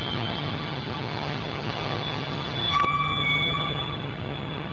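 City street traffic: a steady rumble of engines and tyres from cars, motorcycles and buses. About three seconds in comes a sharp click and then a short, high-pitched tone lasting under a second.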